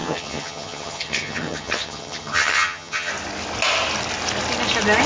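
Creamy chicken curry sizzling in a metal pot as a wooden spoon stirs it, with a few sharp knocks of spoon and lid against the pot.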